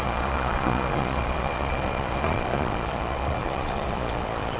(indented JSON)
{
  "title": "berlin wall of sound-gueffroy memorial. j.dickens 020909",
  "latitude": "52.46",
  "longitude": "13.47",
  "altitude": "37",
  "timezone": "Europe/Berlin"
}